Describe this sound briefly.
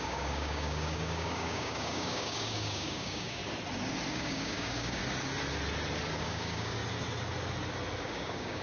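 Busy city street traffic with cars passing.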